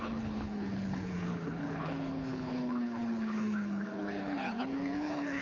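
Racing motorcycle engines running at high revs, their note sliding slowly lower, then dipping briefly and climbing again about four and a half seconds in.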